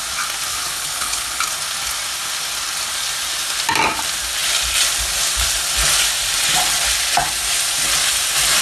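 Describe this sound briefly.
Chicken and potato filling sizzling in a stainless steel pan while a spatula stirs it through freshly added spring onions, with a steady hiss of frying and scraping.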